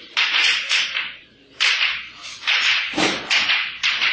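Chalk writing on a blackboard: an irregular run of sharp taps and short scrapes, several strokes a second.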